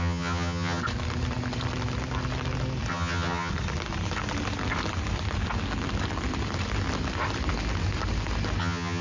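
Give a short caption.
Steady rain falling, with many scattered sharp drop ticks.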